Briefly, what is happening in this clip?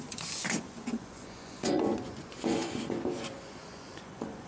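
Birds giving a few short, harsh calls.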